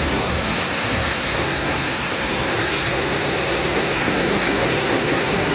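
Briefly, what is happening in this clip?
Wahoo medallions frying in butter and oil in a wide pan, sizzling steadily.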